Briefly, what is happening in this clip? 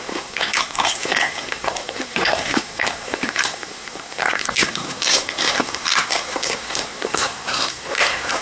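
A person chewing and crunching close to the microphone: a pickle slice and pieces of cheese-filled pizza crust, with irregular sharp crunches throughout.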